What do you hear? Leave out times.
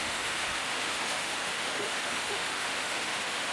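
Steady rain falling.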